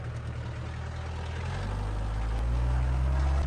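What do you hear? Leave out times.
Off-road jeep's engine running as it drives along a rough grassy track, heard from on board.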